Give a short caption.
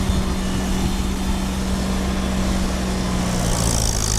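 Small tractor engine pulling a loaded manure spreader.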